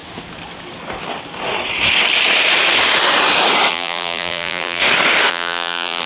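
Racing skis carving and scraping on hard-packed snow through giant slalom turns: a hissing scrape that swells loudly twice, about one and a half seconds in and again about four and a half seconds in.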